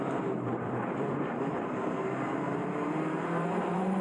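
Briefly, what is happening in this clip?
Turbocharged K24 four-cylinder of a time-attack Honda EG Civic at full throttle, heard from inside the cockpit, its note climbing and dropping with each gear on the sequential gearbox.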